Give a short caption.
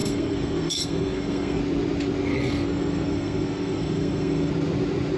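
A steady electric motor hum with a few light metallic clinks.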